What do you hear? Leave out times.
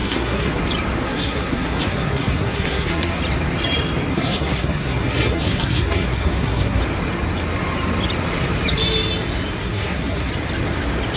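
Steady street traffic rumble from passing vehicles.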